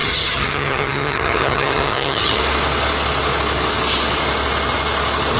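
Large custom pickup truck's engine running at a steady idle, with a few short hisses coming through a couple of seconds apart.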